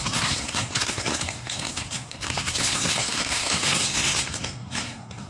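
Packaging being unwrapped by hand from a craft cutting die: crinkling and rustling with many irregular sharp clicks, dying away about four and a half seconds in.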